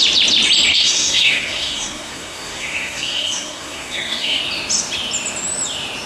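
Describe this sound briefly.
Woodland songbirds singing in spring: several birds overlapping.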